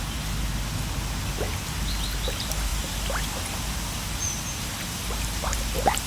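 Water drops falling into a garden pond: a sparse scatter of short, rising plinks over a low steady rumble, the loudest about five and a half seconds in.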